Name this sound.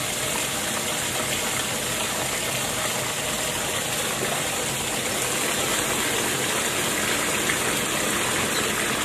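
water tap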